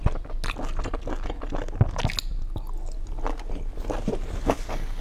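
A person biting into and chewing a pan-fried stuffed bun with a browned crust: irregular crunches and mouth clicks.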